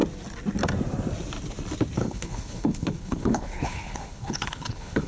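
Plastic kayak under way in shallow water, with wind rumbling on the microphone and irregular knocks and splashes of water against the hull.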